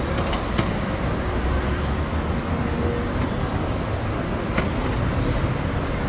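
Steady low rumble of a moving vehicle, with a few light clicks and rattles about half a second in and again near five seconds.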